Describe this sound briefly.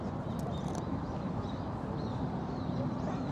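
Outdoor garden ambience.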